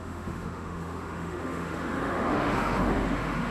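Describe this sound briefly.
Taiwan Railways EMU400 electric multiple unit approaching along a viaduct.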